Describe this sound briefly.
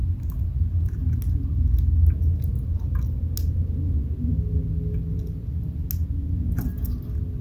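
Budgerigar nibbling at a wooden chew toy: irregular small clicks and cracks of beak on wood, over a low steady hum.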